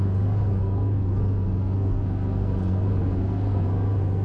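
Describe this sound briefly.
Mitsubishi Triton ute's engine running steadily under load as it drives up a soft sand track, heard from inside the cab.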